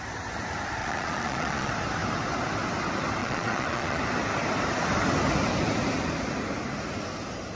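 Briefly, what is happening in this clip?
Ocean surf on a sandy beach: a wave breaking and washing up the sand.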